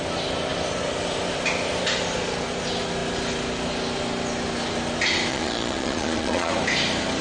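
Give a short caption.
Stainless-steel rice-cracker and fish-cake fryer running with a steady motor hum and scattered metallic clicks and knocks.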